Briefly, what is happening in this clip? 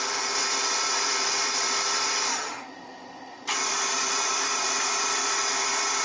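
Metal lathe running under power while screw-cutting a thread on a small metal shaft, a loud steady machine sound with several steady whining tones.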